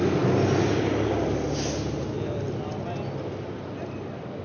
Maastricht, Pays-Bas - Main square of Maastricht
On the main square of Maastricht, people drinking coffee, tea and beer on the bar terraces.